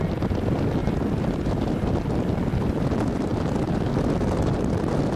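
Steady wind rush and road noise from a moving car, with wind buffeting the microphone.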